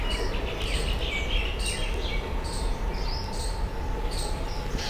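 Small birds chirping in short, irregular calls over a steady low outdoor rumble.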